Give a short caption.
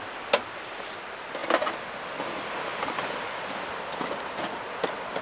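Charcoal grill: a steady sizzling hiss.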